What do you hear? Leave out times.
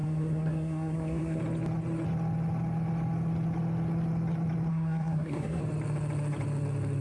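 BMW S1000RR's inline-four engine running steadily under way.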